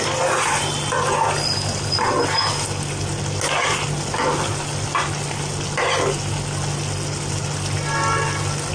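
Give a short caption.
A metal spoon stirring a thick potato and pea curry in a pan.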